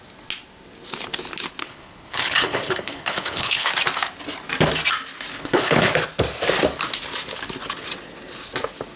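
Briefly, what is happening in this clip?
Thin plastic packaging bags crinkling and rustling in irregular bursts as they are handled, along with paper booklets being leafed and shuffled.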